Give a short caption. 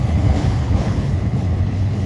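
Southern Class 377 Electrostar electric multiple unit running into the platform, a steady low rumble of wheels and running gear.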